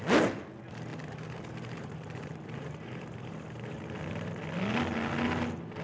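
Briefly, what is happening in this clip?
2018 KTM Duke 390's single-cylinder engine accelerating hard through the gears in a tunnel, with tunnel echo.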